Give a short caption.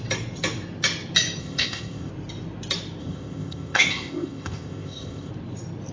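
Metal fork and spoon clinking and scraping against ceramic plates and a bowl while rice noodles are served, in many light, irregular clicks and knocks. A steady low hum runs underneath.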